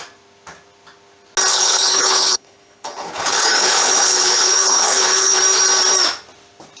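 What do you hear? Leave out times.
Cordless drill widening a mounting hole in a metal sander stand's frame.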